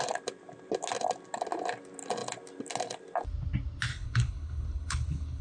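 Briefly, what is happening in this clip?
Scattered small clicks and taps of plastic parts and a small screwdriver being handled as a handheld inspection camera is taken apart.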